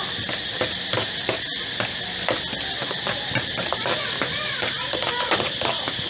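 Eating sounds: metal spoons and chopsticks clicking and scraping on a plastic tray, with chewing, as many small sharp clicks that come thicker in the second half. A steady high buzz runs underneath.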